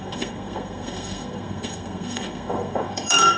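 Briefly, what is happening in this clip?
Pastry brush stroking oil over greaseproof paper on a plate.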